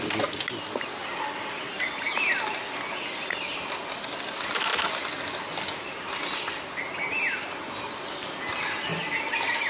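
Forest birds calling with short, downward-sliding chirps repeated every second or so. A sharp click comes just after the start, and a quick run of clicks about four and a half seconds in, from camera shutters firing.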